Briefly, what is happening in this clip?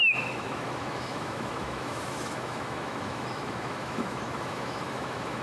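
Steady idling of a vehicle engine.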